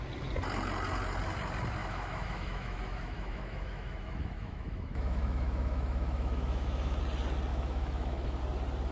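An engine running steadily with a low drone under a rushing noise; the low drone becomes stronger about four and a half seconds in.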